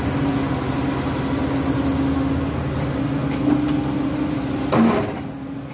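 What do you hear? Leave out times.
SANY SY135C crawler excavator's diesel engine running with a steady hum while it digs.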